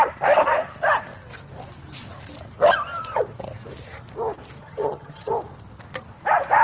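Dogs barking: a quick run of barks, a longer drawn-out yelp about three seconds in, then single barks about twice a second and another quick run of barks near the end.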